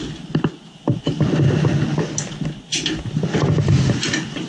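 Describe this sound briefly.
Hands handling fittings at a gas boiler's valve and supply pipe: uneven rubbing and scraping with scattered light clicks and knocks.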